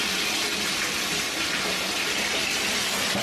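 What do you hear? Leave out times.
Bathtub faucet turned on, water pouring steadily into the tub, starting suddenly.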